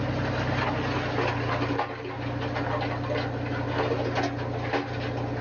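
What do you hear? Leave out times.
Komatsu D20P crawler bulldozer's diesel engine running steadily while it pushes stone.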